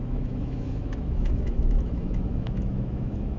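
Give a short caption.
Truck driving on the road, heard from inside the cab: a steady low rumble with a steady hum from a wheel bearing going bad.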